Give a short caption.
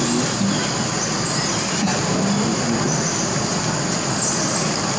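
A steady, high-pitched chorus of insects, faint overall.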